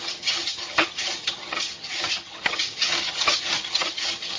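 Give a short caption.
Rapid, dense clicking and rattling with a steady hum underneath, from sewer inspection camera gear: the push cable and reel being worked to feed the camera head down into the sewer main.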